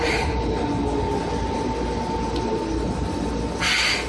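Seibu 2000 series electric train running, a continuous low rumble with a steady high tone over it. A brief hiss comes just after the start, and a louder one about four seconds in.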